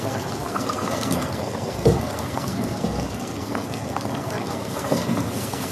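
Potato chunks dropped into curry gravy in an aluminium pressure cooker: soft plops about one and a half seconds in and again about four and a half seconds in, over a steady low hiss.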